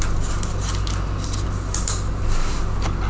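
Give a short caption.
Trading cards and their packaging being handled: faint rustling, scrapes and small clicks.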